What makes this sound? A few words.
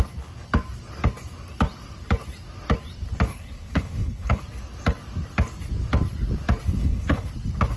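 basketball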